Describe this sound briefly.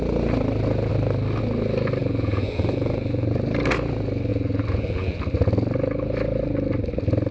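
ATV engine running steadily under way on a rough trail, with scraping and clattering as the machine pushes through brush, and scattered sharp knocks.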